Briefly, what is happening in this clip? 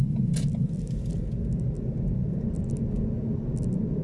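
Steady low rumble of a car driving slowly, engine and tyres heard from inside the cabin.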